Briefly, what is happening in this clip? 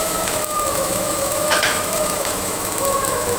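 Onions and boiled potato pieces frying in a nonstick pan with a steady sizzle.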